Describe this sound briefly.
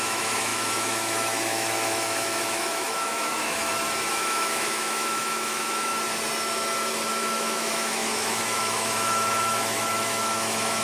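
Cifarelli-engined backpack power mist blower, its two-stroke engine running steadily with the rush of the blower fan as it sprays a fine disinfectant mist.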